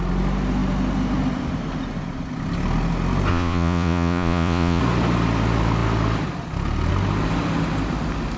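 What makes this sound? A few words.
backhoe loader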